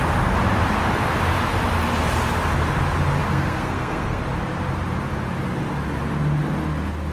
대한민국 서울특별시 서초구 잠원동 반포지하차도 - Banpo Underground Roadway
Banpo Underground Roadway, Tunnel, Cars and Motorcycles passing by
반포지하차도, 자동차, 오토바이
26 July 2019